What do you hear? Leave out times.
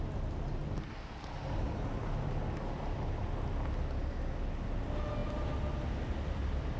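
Street traffic noise on rain-wet city streets, heard from a moving bicycle, with a steady heavy low rumble.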